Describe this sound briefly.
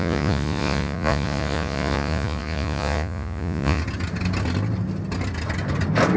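1997 Ford Ranger's engine, heard from inside the cab, running and being revved up and down repeatedly during a demolition derby, with scattered knocks and clanks from the truck body.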